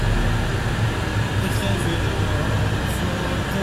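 Steady car cabin noise heard from inside a slowly moving car: a low engine and road hum with an even hiss above it.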